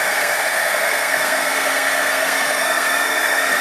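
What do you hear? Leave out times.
Handheld heat embossing tool running steadily.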